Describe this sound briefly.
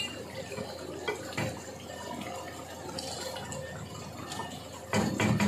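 Wooden spoon stirring and lifting thick curry gravy in a steel pot: faint wet liquid sounds and light scrapes.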